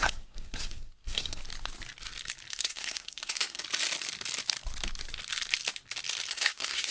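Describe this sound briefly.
Crinkling and tearing of packaging as a box of 2018-19 Panini Prizm NBA cards is opened and its wrapped four-card packs are handled.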